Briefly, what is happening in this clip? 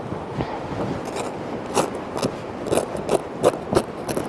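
Camping gear being handled: an irregular run of crisp clicks, scrapes and rustles.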